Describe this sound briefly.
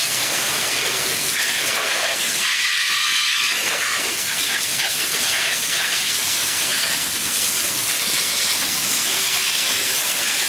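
High-pressure washer jet spraying water onto a scooter and the wet concrete around it.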